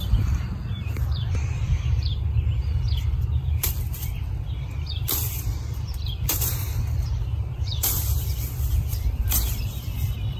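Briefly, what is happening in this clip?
A folding knife slashing through the small branches and leaves of a bush.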